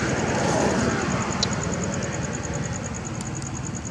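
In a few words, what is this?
vehicle engine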